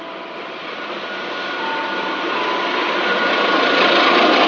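CC 206 diesel-electric locomotive hauling a passenger train as it approaches; its engine and wheel noise grows steadily louder.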